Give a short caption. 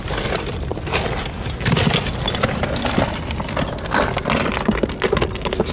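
Climbing gear clinking and jangling in an irregular run of clicks, scrapes and rustles close to the microphone, as a climber moves on rock.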